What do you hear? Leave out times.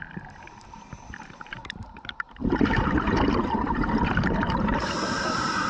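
Scuba diver breathing through a regulator underwater.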